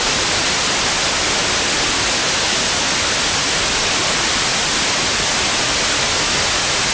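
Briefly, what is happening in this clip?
Loud, steady static hiss, strongest in the treble and unchanging throughout, with no speech audible. It is the sign of a corrupted audio track: the presenters' talk is lost under noise.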